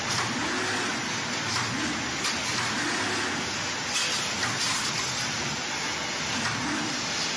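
Rebar straightening and bending machine running loudly and steadily, with a hum that swells and fades about once a second as it straightens and bends steel bar.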